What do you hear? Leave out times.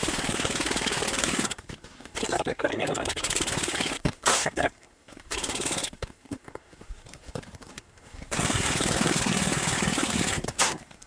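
Electric air pump blowing air down a hose into an inflatable dinghy's tube chamber, run in repeated bursts.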